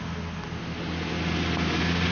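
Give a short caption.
Fendt Vario 716 tractor's engine running steadily as it hauls a Pöttinger Europrofi loader wagon, a low hum.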